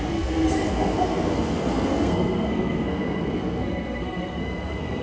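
London Overground train running at the station platform: a steady rumble with a thin, high, steady squeal from the wheels on the rails. The sound stops abruptly near the end.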